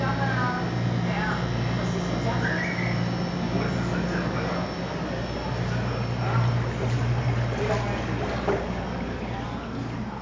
Ln., Sec., Xingnan Rd., Zhonghe Dist. - Walking in the market
Walking in the market, Suspension of business in the market, Sony ECM-MS907+Sony Hi-MD MZ-RH1
New Taipei City, Taiwan, 14 February 2012